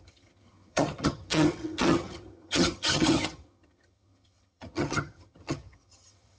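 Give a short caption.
Cordless drill-driver running in several short bursts on screws in a sheet-metal air handler cabinet, with brief pauses between groups of bursts.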